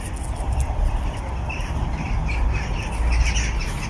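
Birds chirping in short, high notes, a few a second, starting a little before halfway, over a steady low rumble.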